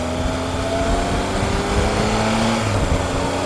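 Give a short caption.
Triumph Explorer motorcycle's three-cylinder engine heard from the rider's seat, its revs falling and rising as it slows and pulls away.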